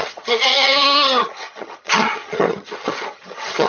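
A goat bleating: one long, wavering bleat about half a second in, followed by shorter calls.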